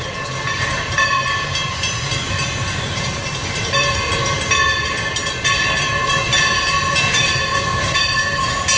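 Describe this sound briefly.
Steam whistle of Everett Railroad No. 11, an ALCO 2-6-0 Mogul, blowing a chord in the grade-crossing pattern.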